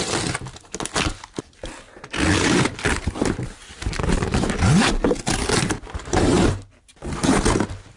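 Packing tape on a cardboard box being cut with a utility knife and torn away, and the cardboard flaps scraped and pulled open, in irregular rasping bursts; bubble wrap rustles near the end.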